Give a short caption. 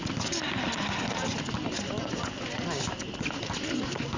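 Voices of spectators and players talking on and around a basketball court, mixed with frequent short knocks from running footsteps and a bouncing basketball on the outdoor court surface.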